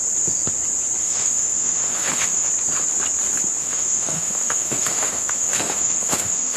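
Insects droning in one steady high-pitched note, with scattered soft crunches of rubber-booted footsteps on leaf litter.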